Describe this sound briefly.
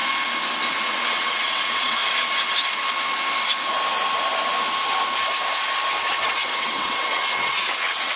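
Baseus A3 cordless car vacuum running in blower mode, blowing dust out of a desktop computer case. It makes a loud, steady rush of air with a high motor whine.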